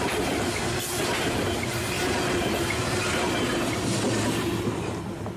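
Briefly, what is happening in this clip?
Coal hopper cars of a long CSX freight train rolling past on the rails, wheels clattering steadily.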